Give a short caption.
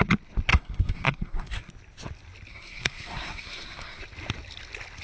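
Sea water splashing and rushing around a surfboard.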